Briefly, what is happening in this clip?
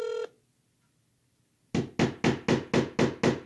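Telephone ringing while a call is being transferred.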